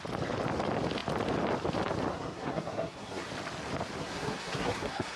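Heavy wind buffeting on the microphone during a fast bicycle descent, with a steady clatter of the cyclocross bike's tyres over loose gravel.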